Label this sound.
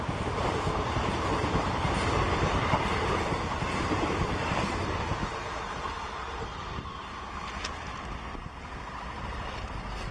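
train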